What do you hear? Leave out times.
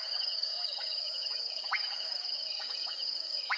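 Night chorus of insects and frogs at a waterhole: a steady, high-pitched insect trill.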